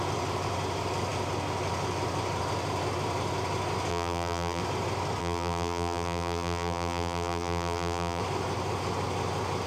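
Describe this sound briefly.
Alsthom diesel-electric locomotive idling steadily at a standstill, a low engine hum with a steady whine.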